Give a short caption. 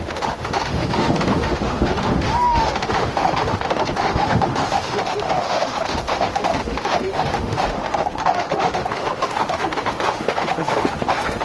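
Hooves of a group of Camargue horses clattering fast and densely on an asphalt road, with the voices of a crowd mixed in.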